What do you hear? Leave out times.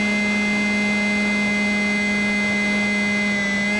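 Electric motor and propeller of a Stryker RC flying wing, heard from a camera mounted on the plane in flight: a steady loud whine over a rush of air.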